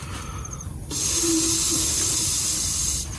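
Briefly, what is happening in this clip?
A person blowing by mouth into the valve of an inflatable sleeping pad.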